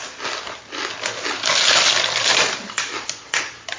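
Crunchy Cheddies cheddar crackers being chewed: a run of irregular, crisp crunches, thickest about two seconds in, with single sharp cracks after.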